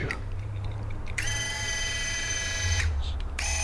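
Small electric linear actuator's DC motor and gearbox running with a steady high whine for about a second and a half, stopping, then starting again about half a second later. It runs only while the momentary switch is held.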